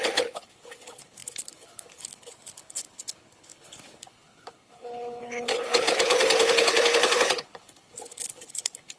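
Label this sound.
sewing machine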